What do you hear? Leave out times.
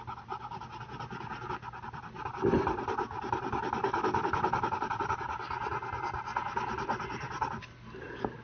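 Graphite pencil shading on paper: fast back-and-forth scratching strokes in several stretches, with pauses between them.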